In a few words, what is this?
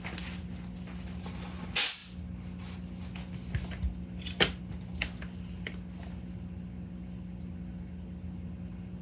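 compressed air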